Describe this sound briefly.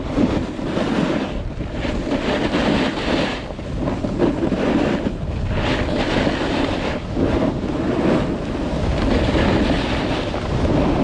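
Wind rushing over the microphone and skis scraping on packed snow during a downhill ski run.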